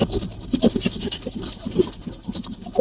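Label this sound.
clicks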